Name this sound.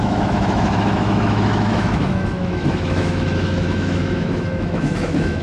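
diesel locomotive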